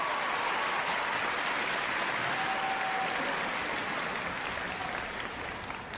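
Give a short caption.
Concert-hall audience applauding after a choir's final chord, the clapping gradually dying away.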